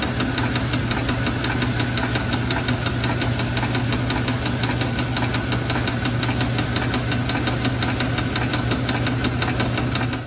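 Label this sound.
lathe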